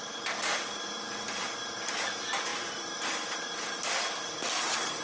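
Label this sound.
tin snips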